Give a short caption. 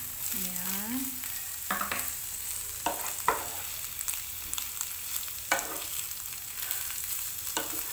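Chicken strips frying in hot oil and butter in a nonstick pan with shallots and garlic, sizzling steadily.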